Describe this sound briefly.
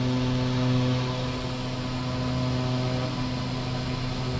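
CNC engraving machine's spindle motor running steadily, a hum with a hiss above it, while the bit engraves plywood.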